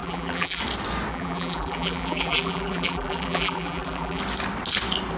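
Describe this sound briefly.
Close-miked eating sounds: Korean noodles slurped off chopsticks and chewed.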